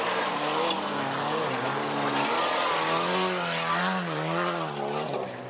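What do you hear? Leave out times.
Volkswagen Golf rallycross car's engine revving up and down as it slides through a loose gravel turn, with the scrabbling noise of tyres on gravel.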